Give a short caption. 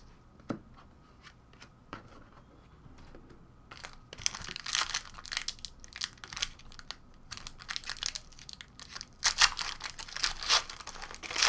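Foil wrapper of a Contenders Draft basketball card pack being torn open and crinkled.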